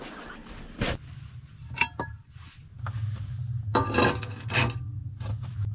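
A metal frying pan clinks and clatters as it is set down and shifted on a sheet-metal stove top, with a steady low hum underneath in the second half.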